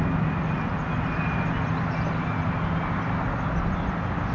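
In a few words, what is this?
engine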